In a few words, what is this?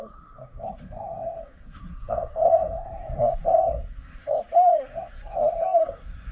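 dove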